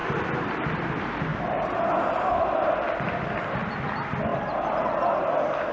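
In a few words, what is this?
voices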